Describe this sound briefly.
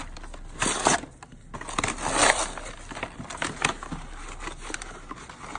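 Cardboard box and clear plastic tray of a trading-card guild kit being unpacked by hand: irregular rustling, crinkling and scraping, with short sharp clicks and taps as pieces are pulled out and set down.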